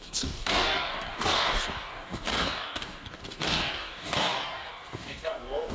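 A cloth towel slapped and scrubbed hard against a climbing-wall hold about five times, roughly once a second. Each stroke is a thump followed by a rubbing swish; the towelling is aggressive.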